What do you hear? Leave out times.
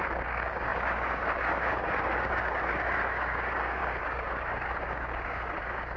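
Audience applauding steadily.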